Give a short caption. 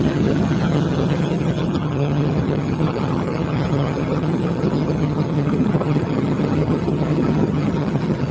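Engine and road noise of a moving small vehicle heard from on board, with wind buffeting the microphone.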